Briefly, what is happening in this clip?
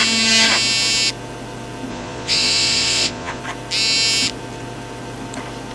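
Senbono G8 smartwatch's vibration motor buzzing in its massager mode, in three pulses.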